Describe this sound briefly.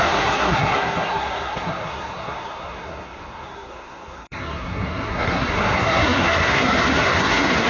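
Electric multiple-unit trains running past on the rails, the rumble of wheels and cars swelling and fading as one passes.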